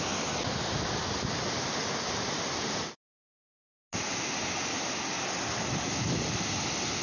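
Waterfall pouring over rock ledges into a shallow pool: a steady, dense rush of falling water. It cuts out completely for about a second a little before halfway, then resumes.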